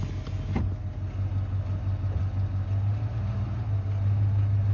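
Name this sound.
truck engine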